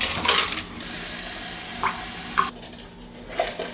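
A plastic shaker bottle being shaken, a quick rattling clatter that stops just under a second in. Then a steady hiss with two light clinks, and one more clink near the end.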